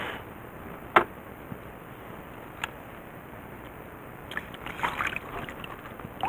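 Water sloshing and splashing in short bursts as a landing net holding a small bass is worked through the water beside a boat, with a sharp click about a second in and a fainter one a little later.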